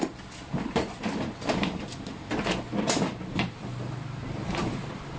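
Hard plastic casing of an air cooler being removed and handled, with repeated knocks and scrapes.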